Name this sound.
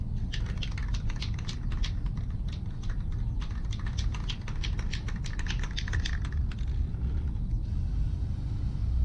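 spray can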